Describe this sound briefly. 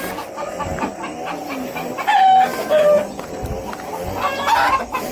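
A rooster crowing.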